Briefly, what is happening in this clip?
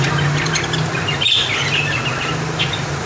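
Caged pet parrots, a cockatiel and a budgerigar, chirping in short scattered calls, with a few louder, sharp chirps standing out.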